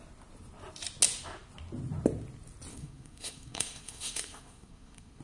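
A corgi's claws clicking and tapping on a wooden floor as it shifts about: a few sharp, irregular clicks, the loudest about a second in, then fading to faint room tone.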